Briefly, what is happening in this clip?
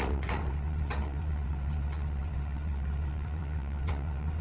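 Flatbed tow truck's engine idling with a steady low hum, while short metallic clicks and rattles come at intervals from a car's rear-wheel tie-down being fastened on the truck's bed.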